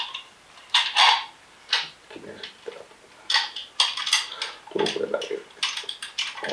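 Parts of a disassembled Sako S20 rifle being handled: scattered clicks and knocks of the chassis and stock pieces, with one louder knock about half a second in.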